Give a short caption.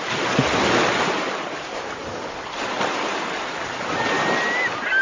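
Ocean surf washing in and out in slow swells.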